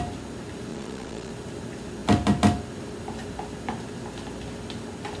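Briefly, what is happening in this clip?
Spatula knocking against the containers to shake off partly frozen whipped topping.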